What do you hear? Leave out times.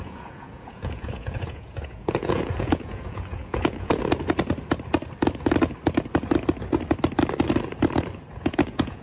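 Aerial firework shells bursting one after another: sharp bangs with crackling.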